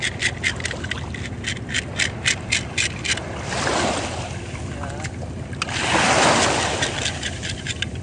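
A hand-held plastic fish scaler scraping scales off a grouper in quick strokes, about four a second. Twice in the middle the strokes give way to a rush of splashing water, the second one louder, before faint scraping resumes near the end.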